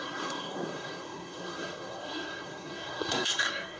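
Poppy seeds poured from a small steel bowl into a steel pan of coarse malida mixture, a soft trickle; a little after three seconds in, a few sharp clinks of steel bowls on a steel plate.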